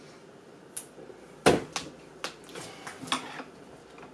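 Handling noise on a wooden tabletop: a string of short knocks and clicks, the loudest a dull thump about one and a half seconds in, with some rustling near the middle, as the cardboard box and small objects are picked up and set down.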